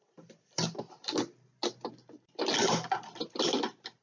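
Plastic housing and lid of a Cuisinart Grind & Brew coffee maker being handled: a string of short knocks and scrapes, the longest and loudest a rub about three seconds in.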